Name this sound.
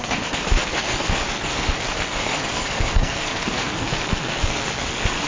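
firework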